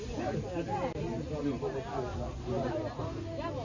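Steady hiss of steam from the Puffing Billy narrow-gauge steam locomotive, under the chatter of several passengers around an open carriage.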